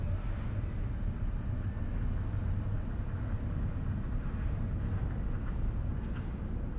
Bösebrücke, Bornholmer Str., Berlin, Deutschland - under bridge, ambience
Bornholmer Str., Berlin, ambience under bridge, trains, bikes, pedestrians
(Tascam DR100MK3, DPA4060)
24 August 2022, ~21:00